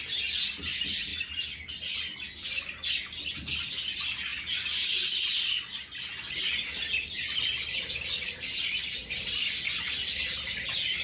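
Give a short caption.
Budgerigars in an aviary flock chattering and chirping, many birds calling over one another without pause in a steady warbling din.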